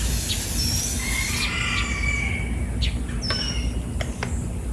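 Aerosol canola oil cooking spray hissing onto the grate of a homemade wood stove, cutting off suddenly after about a second and a half. Then birds chirping, with short whistled calls and sharp chips.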